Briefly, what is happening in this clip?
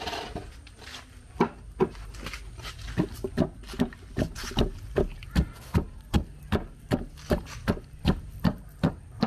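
Wooden pestle pounding boiled palm nuts in a wooden mortar.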